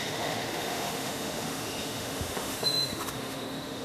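Hot ghee in a nonstick kadhai sizzling as semolina (rava) is poured in, settling into a steady hiss that eases slightly, over the steady hum of an induction cooktop.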